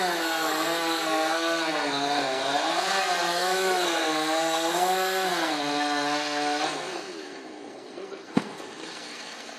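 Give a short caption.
Two-stroke chainsaw running at full throttle as it cuts into a palm trunk, its pitch wavering as the chain bites.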